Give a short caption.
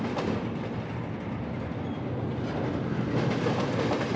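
Norfolk Southern NS 249 double-stack intermodal train rolling past at close range, its steel wheels clicking over the rail joints.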